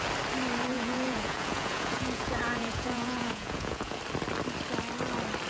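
Heavy rain falling steadily on wet ground and puddles, a dense even hiss. A few short, low, wavering calls sound through it now and then.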